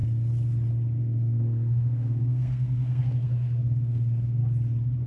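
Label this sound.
motor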